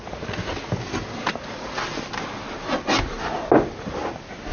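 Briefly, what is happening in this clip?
Handheld camera and a person moving in an attic over insulation and wooden joists: soft rustling and scattered small clicks and knocks.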